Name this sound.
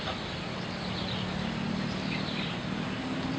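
birds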